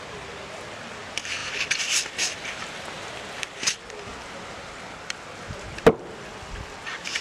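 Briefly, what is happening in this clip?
Steady wash of rain and floodwater running down a flooded street. Short close rustles and clicks come and go over it, with a single sharp knock.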